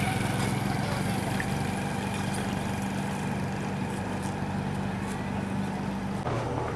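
An engine idling steadily, an even low hum.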